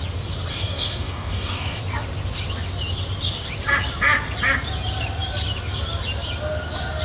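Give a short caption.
Many small songbirds chirping and twittering.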